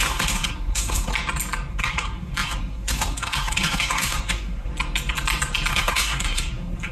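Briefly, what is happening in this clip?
Typing on a computer keyboard: runs of quick keystroke clicks with short pauses between them.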